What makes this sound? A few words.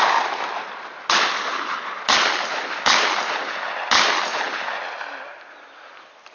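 shotgun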